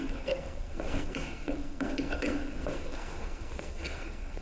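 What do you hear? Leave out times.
Steel pliers clicking and scraping against the metal end of a small DC motor as a fitting is worked loose during dismantling.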